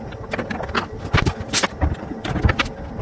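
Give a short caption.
Scattered light knocks and clicks, about a dozen at uneven intervals, like tools and parts being handled and set down.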